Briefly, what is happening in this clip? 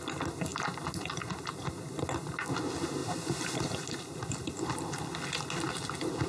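Close-miked chewing and biting on yellow stingray liver.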